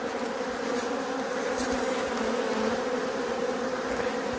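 Honey bees buzzing in a steady, even hum over the top bars of an opened hive.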